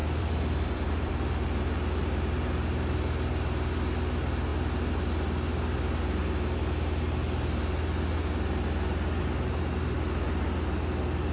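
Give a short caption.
Steady cabin noise of an aircraft in flight: a loud low rumble of the engines under the rush of airflow.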